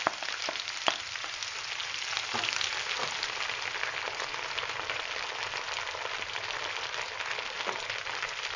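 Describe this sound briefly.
Salo and sliced potatoes frying in a hot skillet: a steady sizzling hiss of fat, with scattered sharper crackles and clicks.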